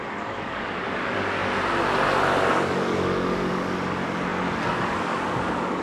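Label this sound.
road traffic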